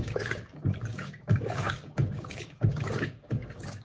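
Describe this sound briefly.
Electrolux Turbo Compacta 7 kg (LTC07) top-loading washing machine agitating a load of bed linen in water, a steady rhythm of sloshing swishes as the agitator turns back and forth in the wash stage.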